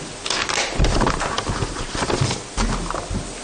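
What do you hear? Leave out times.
Meeting-room handling noise as voting cards are passed in and counted: scattered light clicks, knocks and paper rustling.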